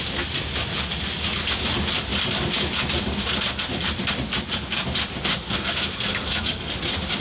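Automatic car wash heard from inside the car: water spraying over the glass while soft-cloth wash strips slap rapidly and irregularly against the windshield. The slapping is densest in the middle and thins out near the end.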